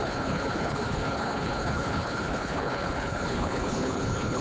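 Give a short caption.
Electric brushless outrunner motor of a Bixler 2 RC plane spinning its 9x6 propeller in flight, heard from the onboard camera: a steady whine over wind rush.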